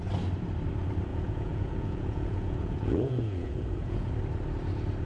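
Loud, steady engine sound of a group of chopper motorcycles going past, noisy.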